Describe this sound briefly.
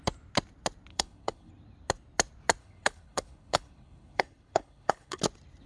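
Small hatchet chopping into a cherry-wood spoon blank.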